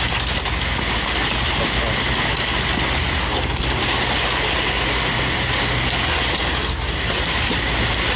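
Trailer-mounted concrete line pump running steadily, a constant low drone, under the wet slop and scrape of concrete pouring from the hose and being spread with rakes, with scattered small clicks of tools.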